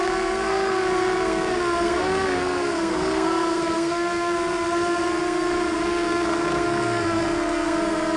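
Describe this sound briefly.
QAV250 mini quadcopter's brushless motors and propellers in flight, heard from its onboard camera.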